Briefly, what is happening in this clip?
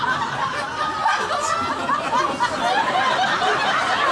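Audience laughing, many voices overlapping in chuckles and laughs.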